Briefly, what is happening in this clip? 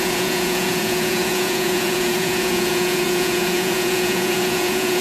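Ship's deck crane machinery running steadily, heard inside the operator's cab: a constant hum with one strong whining tone.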